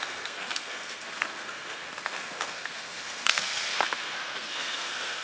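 Rink noise of an ice hockey game: skates scraping the ice and sticks clacking, with sharp cracks of stick on puck or pads about three seconds in and again half a second later.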